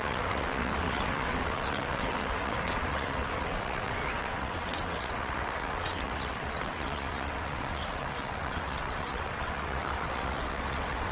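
Airbus A319 jet engines running at low power as the airliner rolls out along the runway after landing: a steady rumble and hiss with a faint whine, and a few short high ticks.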